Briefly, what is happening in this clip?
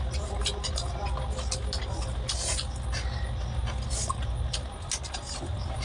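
People chewing egg rolls, with the paper wrappers crinkling: scattered small clicks and crackles over a steady low hum.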